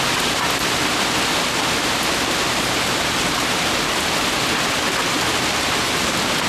Soundscapes > Nature
33 Minute Thunderstorm
A thunderstorm recorded by my condo's deck with MANY loud thunderclaps. I couldn't get a gradual buildup with the storm approaching due to landscapers mowing the grass. They stuck around till the last minute! They left as soon as the rain started falling so I began recording from there. My wind chimes are also heard throughout the recording. Recorded with my usual Zoom H6 Essential. Edited with AVS Audio editor.